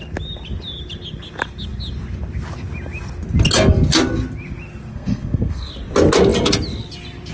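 Steel toolbox compartment door on a wrecker body being unlatched and swung open: two loud, ringing metal clanks, one about halfway through and another about two seconds later. Birds chirp in the background.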